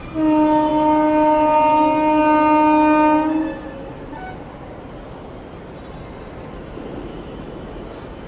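WAP-4 electric locomotive's air horn sounding one long blast of about three seconds, followed by the steady rumble of the approaching train.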